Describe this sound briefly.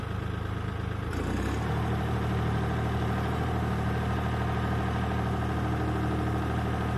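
John Deere 5310 tractor's three-cylinder diesel engine running steadily at low speed.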